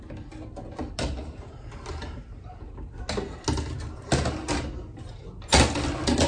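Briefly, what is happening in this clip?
Thin metal wire wreath forms clattering and clinking against each other and the tabletop as they are fastened together with plastic zip ties, with the quick ratcheting of the ties being pulled tight.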